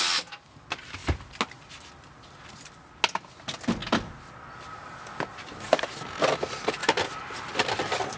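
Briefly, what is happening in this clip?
A power driver runs briefly.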